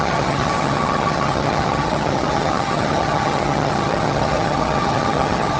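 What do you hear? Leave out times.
Steady running noise of a train heard from inside the carriage.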